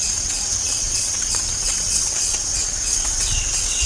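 Steady background noise: an even high-pitched hiss with a low rumble underneath; no mixer grinder is heard running.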